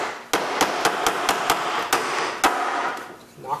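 A hammer tapping the centre pins out of the plastic push-pin clips that hold a 2003 Honda Civic front grille. About ten quick light blows come at about four a second and stop a little before three seconds in.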